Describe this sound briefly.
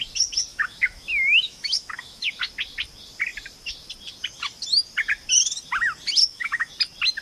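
Stripe-throated bulbul singing a long, fast run of short, varied chirping and whistled notes.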